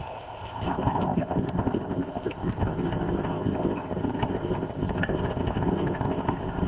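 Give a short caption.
Scuba diver breathing underwater through a regulator.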